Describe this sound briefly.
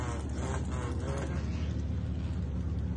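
Mini stock race car engine running at low speed, heard from inside the car.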